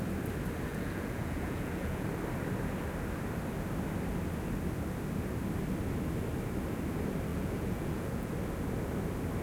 ambience shore village
Ambience. Some seabirds, the shore and a distant road with a passing truck and motorbikes. Captured on a hill nearby coast and village with zoom H4n. Normalized/render in Reaper.
field-recording, coast, ambience, traffic